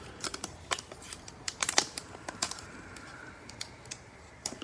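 Foil wrapper of a Panini Mosaic NBA trading card pack being handled and worked open by gloved hands: faint crinkling with scattered sharp little clicks at an irregular pace.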